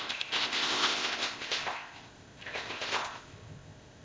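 Coated popcorn poured from its bag onto a paper plate, the pieces rattling down onto the plate with the bag crinkling. A longer pour is followed by a short second pour about three seconds in.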